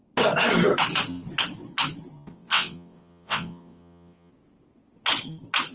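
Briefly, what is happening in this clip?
Marker writing on a board: a run of short, sharp strokes and taps as letters are written.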